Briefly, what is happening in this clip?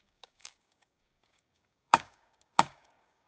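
Hatchet chopping and splitting small rounds of firewood into kindling against a log.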